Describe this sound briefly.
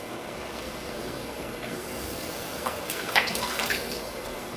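Wet clay squelching under a potter's hands on a spinning wheel as the rim is pressed down and compressed: a faint steady hiss.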